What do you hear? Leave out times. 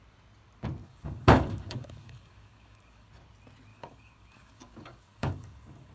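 Cookware being handled: a metal pot and its lid lifted off a wood-burning hobo stove and set down on the table, heard as a scattering of separate sharp knocks and clinks.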